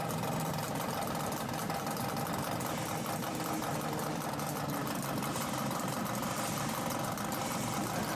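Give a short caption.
Old motorcycle engines idling.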